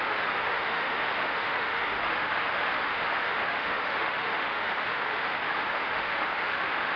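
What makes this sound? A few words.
audience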